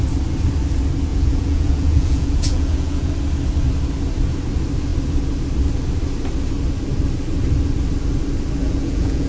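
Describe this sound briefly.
Vande Bharat electric train set heard from inside the coach, running slowly with a steady low rumble and a constant hum.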